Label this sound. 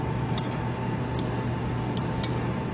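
kitchen utensils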